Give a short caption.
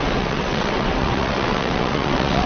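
Ocean surf breaking and washing up a sandy beach, with wind buffeting the microphone as a steady low rumble.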